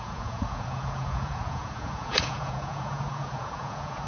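A golf iron striking a ball off the turf: one sharp, crisp click about two and a half seconds in.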